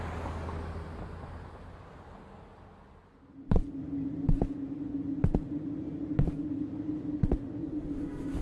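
A low rumble fades away to near silence; then, about three and a half seconds in, slow footsteps on pavement begin, a sharp step roughly once a second, over a steady low hum.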